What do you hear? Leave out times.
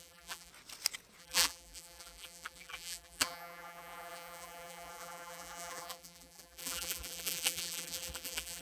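Crinkly rustling and crackling of gear being handled.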